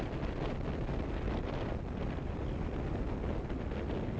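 Heavy wind noise on the microphone of a moving motorcycle, with the Triumph Bonneville T120's 1200 cc parallel-twin engine running steadily underneath.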